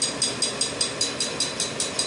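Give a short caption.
Automatic dental-mask making machine running: a steady mechanical hum with a fast, regular clicking on top.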